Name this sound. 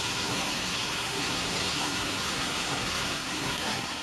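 ATV engine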